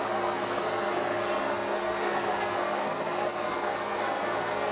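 Compost turner running steadily, its machinery giving a constant hum with several steady tones under the even noise of the compost being churned and thrown.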